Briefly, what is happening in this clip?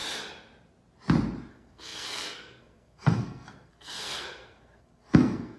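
Hex dumbbells set down on a rubber gym floor in turn during alternating renegade rows.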